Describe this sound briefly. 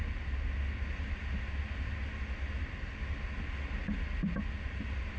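Steady low rumble of a cruise ship under way at sea, heard from its stern balcony.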